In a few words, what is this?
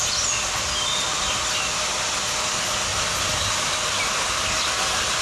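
vehicle engine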